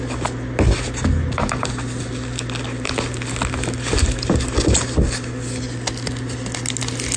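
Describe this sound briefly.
Plastic film crinkling and small scattered clicks as a bracelet is worked out of a jewelry box insert by hand.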